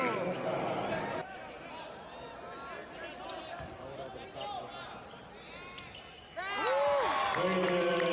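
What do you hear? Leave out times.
Basketball dribbled on a hardwood court during a live game.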